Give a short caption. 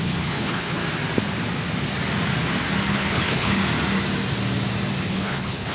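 Steady low vehicle rumble that slowly swells and eases.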